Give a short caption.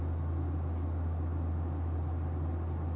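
Steady cabin drone of a Boeing 737-800 in flight.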